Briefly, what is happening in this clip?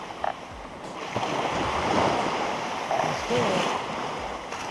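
Small surf washing up and draining back on a sandy beach, swelling and easing in uneven surges, with wind buffeting the microphone.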